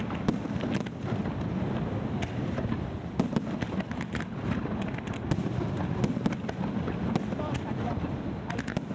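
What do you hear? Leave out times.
Aerial fireworks display going off in a dense, unbroken barrage.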